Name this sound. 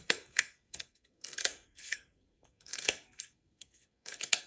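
scissors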